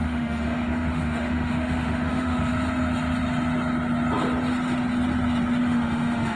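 Hino dump truck's diesel engine running at a steady pitch as it creeps toward the listener on a muddy dirt haul road, growing slightly louder as it nears.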